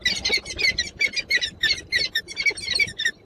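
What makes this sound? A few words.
falcon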